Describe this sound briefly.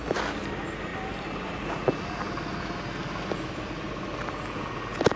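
Steady background noise with a few short, faint clicks.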